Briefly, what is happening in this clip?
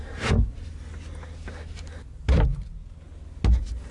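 Plywood bed-extension panel being shifted and knocked into place on a camper's sleeping platform: about six irregular knocks and thumps of wood on wood.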